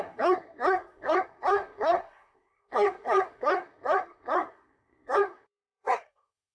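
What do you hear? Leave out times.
Pit bull–type dog barking aggressively.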